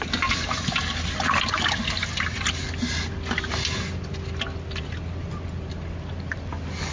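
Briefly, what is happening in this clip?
Water splashing and sloshing in a metal pot as live fish are dropped in and handled by hand.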